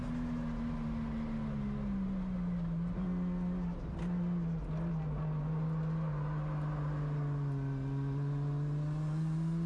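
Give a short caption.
Turbocharged 1JZ straight-six of a Toyota Chaser drift car, heard from inside the cabin while drifting.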